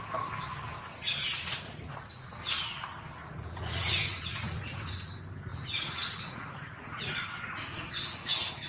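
Forest ambience: a steady, high-pitched insect drone with short bird chirps repeating every second or two.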